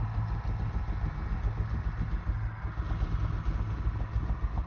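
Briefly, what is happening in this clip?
Drive motors of a 1/16 scale metal RC Caterpillar D5G LGP bulldozer whining as the model turns and drives, with its metal tracks clattering rhythmically over the wooden floor.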